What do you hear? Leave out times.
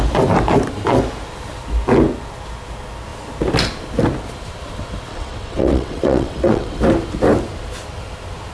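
A puppy's paws scratching and scuffing at a rug, as dogs do when digging to make a bed. The scratching comes in several quick bursts of a few strokes each, with short pauses between them.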